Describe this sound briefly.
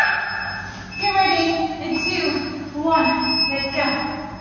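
A baby babbling: about three drawn-out calls with wavering pitch, one after another.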